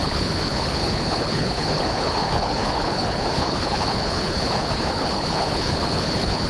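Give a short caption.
Husky A-1C light aircraft in cruise flight: steady rush of wind and engine noise, with a steady high-pitched whine over it.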